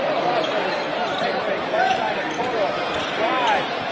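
Basketball game on hardwood: a basketball dribbling and sneakers squeaking in short rising-and-falling chirps over a steady murmur from the arena crowd.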